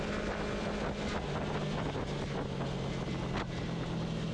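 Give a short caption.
Yamaha sport motorcycle's engine running at a steady cruising speed, heard from the rider's seat with wind rushing over the microphone.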